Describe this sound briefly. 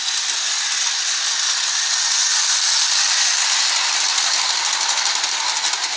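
Hornby O gauge tinplate electric model train running on tinplate track: a steady metallic rattle and hiss of wheels on rail.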